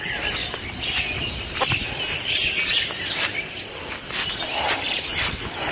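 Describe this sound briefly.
Small birds chirping and calling again and again over a steady outdoor background hiss.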